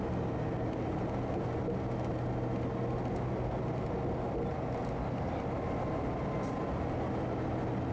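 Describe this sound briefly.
Steady engine and road noise inside a 2011 New Flyer D60LFR articulated diesel bus, its Cummins ISL 330 engine running with faint steady whining tones in the mix.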